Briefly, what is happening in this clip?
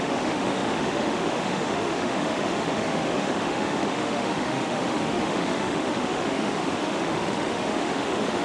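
Flood-swollen river water pouring over a low dam and spillway: a steady, unbroken rush of churning whitewater.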